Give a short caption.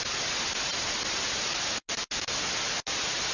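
Television static hiss, cutting out abruptly several times.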